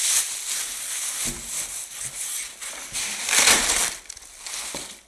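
Cardboard boxes and foam packing being handled and shifted: rough rustling and scraping, with a knock about one and a half seconds in and the loudest stretch a little before four seconds in.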